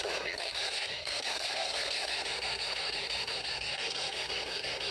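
Radio-style static hiss, choppy and broken up for the first couple of seconds, then steady.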